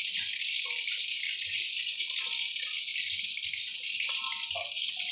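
Hot oil sizzling steadily in a wok as chillies, tomatoes, shallots and garlic are deep-fried until half-cooked for a spice paste.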